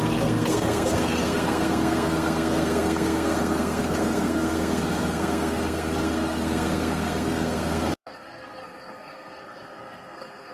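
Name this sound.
aircraft engine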